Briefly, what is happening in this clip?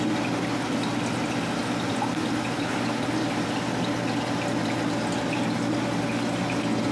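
Saltwater reef tank's system running: a steady trickle and rush of moving water with a low, steady hum from the return pump.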